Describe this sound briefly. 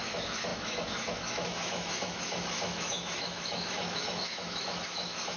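TPM 18K high-speed pad printer for tin wine capsules running: a fast, continuous clatter of its mechanism over a steady hum and hiss.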